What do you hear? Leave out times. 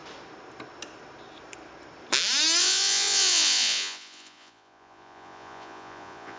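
Cox Tee Dee .010 two-stroke glow engine being flicked over by hand.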